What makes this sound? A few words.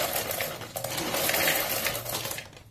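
pouring pasta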